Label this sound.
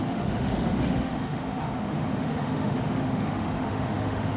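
bus engine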